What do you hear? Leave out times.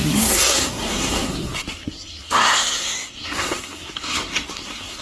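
Tent door zippers being pulled open by hand.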